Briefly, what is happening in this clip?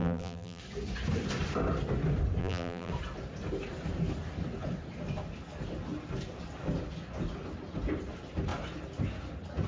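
Knocks and clatters of things being handled around a stainless-steel sap-packaging machine.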